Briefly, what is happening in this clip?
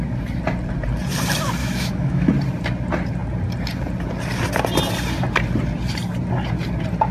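Steady low engine hum running throughout, with scattered knocks and hissy rustles as cardboard boxes of supplies are handled and passed along.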